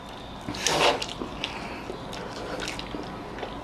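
Wet mouth-eating sounds of people eating whipped-cream black forest cake straight from plates without hands: soft squishy smacks and small clicks, with a louder wet burst about a second in.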